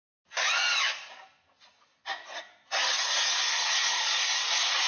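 Cordless impact wrench running a nut down on a grooved pipe coupling's bolt: a short burst about half a second in, two brief blips, then a steady run of about three seconds from about three seconds in, tightening the housing nuts toward metal-to-metal contact at the bolt pads.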